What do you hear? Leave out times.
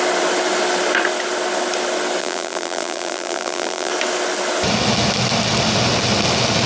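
Kitchen cooking sounds cut together: a steady appliance hum with a constant whine, small handling clicks and one sharp click, and a sizzling hiss later on as pork neck and king oyster mushroom pieces fry in a pan.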